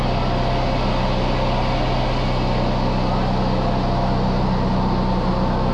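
Steady rush of turbulent, churning water in a treatment plant's open concrete basins, under a constant machine hum.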